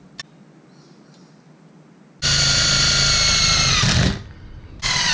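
Cordless impact driver driving screws through a door hinge into a steel rocket stove. A steady high whine runs for about two seconds and winds down as the screw seats. After a short pause comes a second, shorter run.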